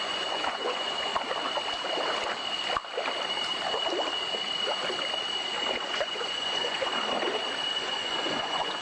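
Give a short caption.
Shallow rocky stream flowing and rippling steadily, with a steady high-pitched whine over it.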